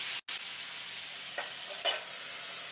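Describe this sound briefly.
Cut vegetables sizzling steadily in hot oil in an aluminium kadai on a gas stove.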